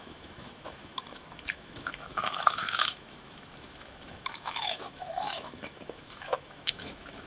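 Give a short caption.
Biting into and chewing a corn dog with a crisp black crumb coating.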